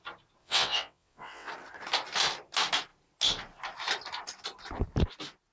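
Wooden balcony window being opened: a run of knocks, rattles and scrapes from the sash and its latch, with two dull thumps near the end.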